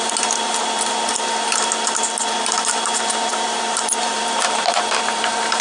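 Irregular metallic clicks and clinks of a hand wrench working the starter generator's mounting bolts on a Club Car DS gas golf cart, tightening it after the new belt is tensioned, over a steady background hum.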